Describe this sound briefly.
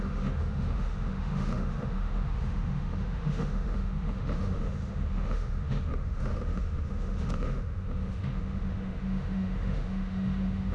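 Interior of a Schindler Waggon Be 4/6 tram on the move: a steady rumble of wheels on rails under a constant hum from the running gear, with frequent short clicks and rattles.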